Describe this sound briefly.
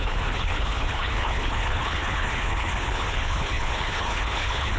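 Two coupled Jakarta–Bandung high-speed electric trainsets passing at speed: a loud, steady rush of wheel-on-rail and air noise over a low rumble.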